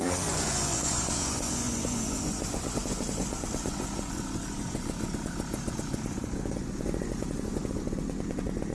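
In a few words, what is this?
motorcycle engine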